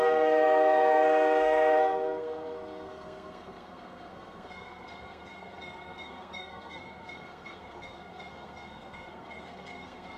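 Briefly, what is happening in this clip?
Horn of a GP9 diesel locomotive sounding two blasts.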